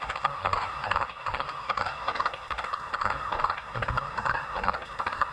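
A small toy's mechanism clicking in a fast, steady rattle, starting suddenly just after the start, with a couple of low thumps near the end.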